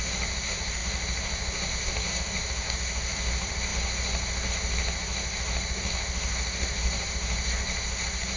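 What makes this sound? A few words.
mains hum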